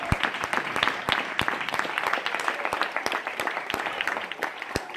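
Audience applauding, with one pair of hands clapping close by, sharper and louder than the rest. The applause slowly fades.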